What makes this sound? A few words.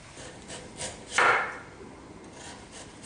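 knife chopping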